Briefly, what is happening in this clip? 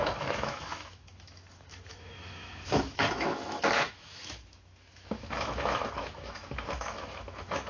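Small plastic Lego bricks clattering and clicking as they are dug out of a box and dropped onto a table, with a clear plastic bag liner crinkling and rustling as hands rummage through it.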